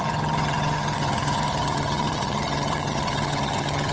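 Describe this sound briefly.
John Deere 210 backhoe loader's engine running steadily at low speed as the machine is driven.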